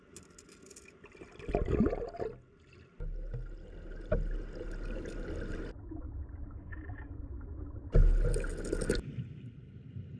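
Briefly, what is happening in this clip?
Rushing stream water and bubbles heard underwater through a GoPro's waterproof housing. The sound changes abruptly several times.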